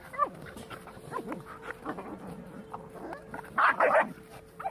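A Labrador puppy and a Rottweiler tussling, with short yelps, whimpers and growly calls. A falling yelp comes about half a second in, and the loudest harsh outburst comes just before four seconds.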